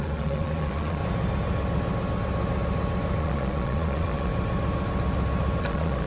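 Hino box truck's diesel engine idling steadily, heard up close from beneath the truck. There are two faint clicks, about half a second in and near the end, as hands work at the liftgate pump wiring.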